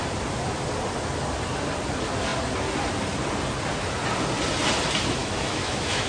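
A steady rushing hiss with no distinct sounds standing out, swelling slightly about five seconds in.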